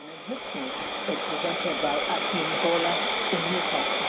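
Voice of Nigeria's English shortwave broadcast received on 15120 kHz AM through a Sony ICF-2001D's speaker: a weak, barely intelligible announcer's voice under steady static hiss. The signal drops out briefly right at the start and comes back within half a second.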